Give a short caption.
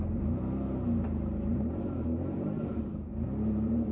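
Supercharged BMW M50B20 straight-six in a Toyota Corolla, accelerating and easing off as the car is driven, heard from inside the cabin. The engine note climbs and falls in pitch several times.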